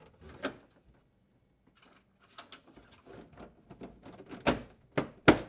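Plastic water reservoir access panel of a refrigerator being fitted into place: light clicks and rattles of plastic, then a few sharp snaps near the end as its mounting posts snap into their holes.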